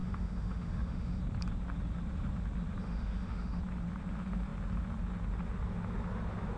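Bicycle riding noise on a wet gravel trail: a steady low rumble of wind and tyre roll on the camera microphone, with scattered small ticks of grit and a brief high squeak about one and a half seconds in.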